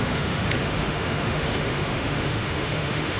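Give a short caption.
Steady outdoor background hiss with a thin, high steady whine, broken by a few short soft clicks.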